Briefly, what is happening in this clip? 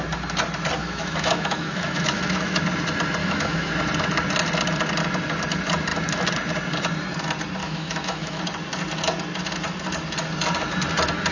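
Buderus gas boiler making a continuous fast rattling and clicking over a steady low hum: the fault noise the owner is filming.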